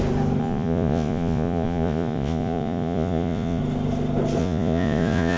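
Elevated metro train running, heard from inside the carriage: a steady low hum from its drive with running noise beneath, cutting off near the end.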